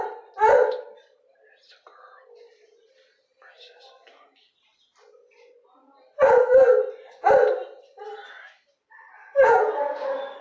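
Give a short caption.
A dog barking in short, loud barks.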